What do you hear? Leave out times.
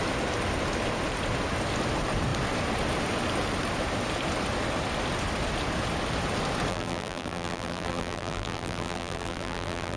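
Heavy rain falling steadily on trees, a dense even hiss of water.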